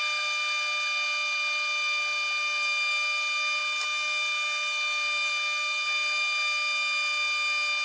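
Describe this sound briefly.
Scattered light clicks and taps of hand tools and calipers at a metal lathe.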